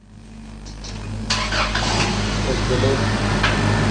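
Car engine idling with a steady low hum, fading in from silence over the first second and a half, with voices over it.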